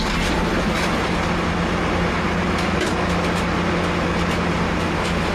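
Steady background hum with two brief knocks, one just after the start and one about two and a half seconds in.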